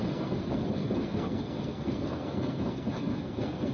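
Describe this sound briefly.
Floatplane engine and propeller running with a steady drone.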